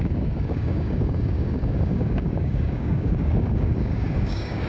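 Wind buffeting the microphone on a moving motorbike, a loud, steady rushing roar with road noise beneath it.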